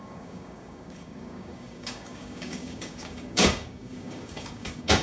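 Two sharp knocks about a second and a half apart, with a few lighter clicks just before them: hard objects being set down or knocked together.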